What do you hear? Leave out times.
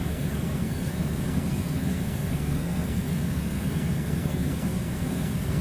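Air conditioner running with a steady low hum that does not change.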